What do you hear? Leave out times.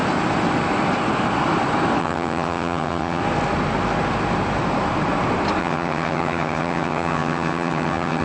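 A jet airliner climbing away.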